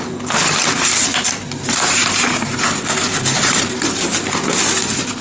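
A sheet of paper rustling and crinkling in the hands as it is wrapped and rolled into a cone, in irregular bursts with short sharp crackles.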